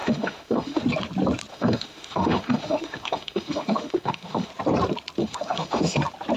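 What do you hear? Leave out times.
Small boat at anchor: water slapping against the hull.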